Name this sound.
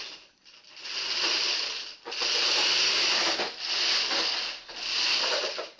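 robot drive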